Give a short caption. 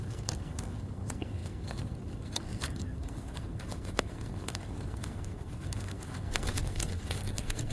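Dry plant material crackling and rustling.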